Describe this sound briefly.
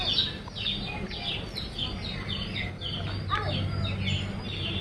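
Small birds chirping rapidly and continuously.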